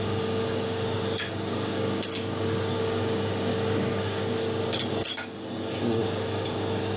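A few sharp metallic clicks and clinks as a bronze plug is handled and released from a metal lathe chuck, over a steady mechanical hum.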